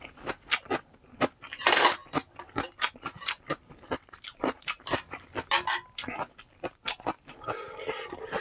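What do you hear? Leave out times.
Close-up eating sounds: crisp crunching and chewing of chonggak (ponytail radish) kimchi and spicy instant ramen.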